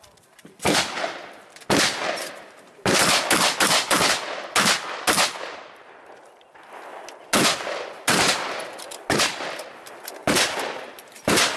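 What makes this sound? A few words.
shotgun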